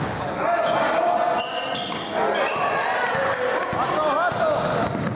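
Basketball game in a gymnasium: a ball bouncing on the hardwood floor as it is dribbled, with players and spectators calling out over it, all echoing in the large hall.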